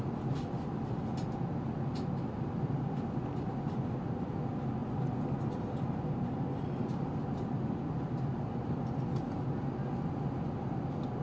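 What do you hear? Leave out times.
Airbus A380 cabin noise at cruise altitude, heard inside the passenger cabin: an even, steady rush of engines and airflow with a faint steady hum over it.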